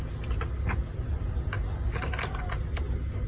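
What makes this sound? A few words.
laptop handling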